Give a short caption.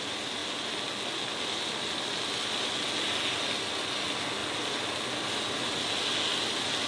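Duck breasts sizzling skin side down in a cast iron skillet as their fat starts to render.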